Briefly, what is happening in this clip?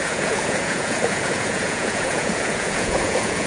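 Swift water rushing steadily along a narrow concrete irrigation channel.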